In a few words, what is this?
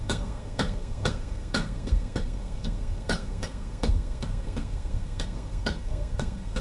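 power hammer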